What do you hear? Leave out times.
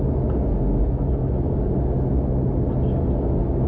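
Inside the cabin of an ATR 72 turboprop rolling down a wet runway on landing: steady drone of the engines and propellers over rumble from the runway.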